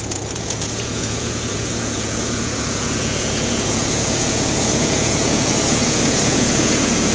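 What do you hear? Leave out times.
Paddy dehusking machine running off a Swaraj 735 FE tractor, the tractor's diesel engine working hard under load, with a dense hiss of husk and grain rattling through the machine that gets steadily louder.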